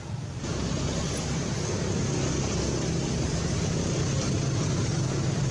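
A motor vehicle engine running close by: a steady low hum under a loud rushing noise that grows louder about half a second in.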